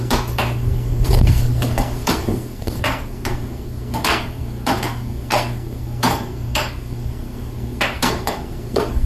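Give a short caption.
Water dripping from a leaking ceiling into plastic buckets and containers.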